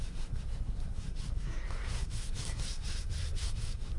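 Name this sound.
pen on paper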